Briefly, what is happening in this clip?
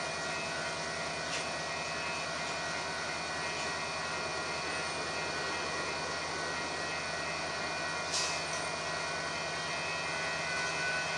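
Several Union Pacific diesel-electric locomotives running as the train moves slowly past: a steady engine drone with a high, even whine.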